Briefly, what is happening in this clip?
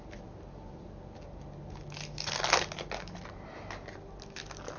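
Wrapping being torn and crinkled off a deck of game cards.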